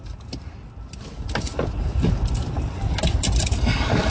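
Scattered light clicks and knocks of hands working a truck's plastic under-dash fuse module, starting about one and a half seconds in, over a low rumble.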